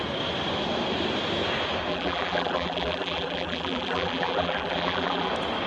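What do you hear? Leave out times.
B-52H Stratofortress bombers' eight TF33 turbofan jet engines at takeoff power during the takeoff roll.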